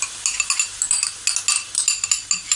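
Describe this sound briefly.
Spoon scraping thick cooking cream out of a glass bowl into a stainless steel frying pan: a rapid run of light clinks and scrapes of spoon against glass, a brief lull.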